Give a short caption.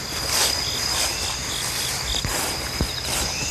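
Insects trilling in the grass: one steady high-pitched trill.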